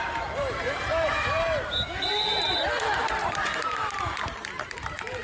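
Poolside spectators shouting and cheering at a water polo game, with a single short, high referee's whistle blast about halfway through. Scattered hand claps follow through the second half.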